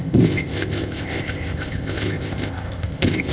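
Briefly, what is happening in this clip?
Ink brayer rolling back and forth over an inked styrofoam printing plate: a quiet, sticky crackling rub from the tacky ink under the roller, with a few soft knocks as the strokes change.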